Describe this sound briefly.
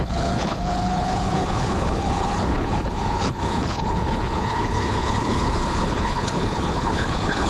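Kart engine running flat out, heard from on board. Its pitch climbs slowly along each straight and drops back when the throttle lifts for a corner, several times over.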